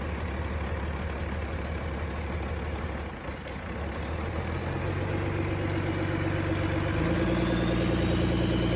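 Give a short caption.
2011 Cummins C8.3 inline-six turbo-diesel engine running: idling.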